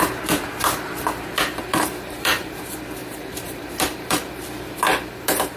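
A metal utensil clinks against a stainless steel mixing bowl as a chopped salad is stirred. The taps are sharp and irregular, with a short lull around the middle.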